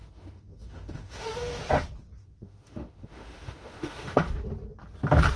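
Vintage sewing machine head being tipped back in its wooden case: scraping and handling noise, a knock about two seconds in and a louder clunk about five seconds in.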